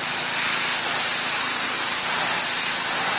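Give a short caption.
Pressure washer spraying a high-pressure jet of water onto the rusty sheet-metal body of a 1965 VW Beetle, a steady hiss of spray on metal.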